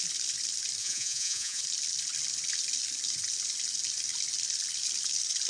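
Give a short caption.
Water running steadily from a bathroom tap into a sink.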